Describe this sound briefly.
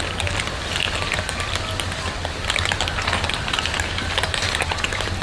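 Many cats crunching dry kibble at once: a dense, continuous crackle of small crunches and clicks over a low steady hum.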